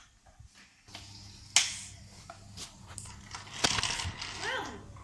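Hard plastic toy cars and a toy car-carrier trailer clacking and rattling as they are handled on a tiled floor, with a sharp clack about two seconds in and a run of clatter near four seconds.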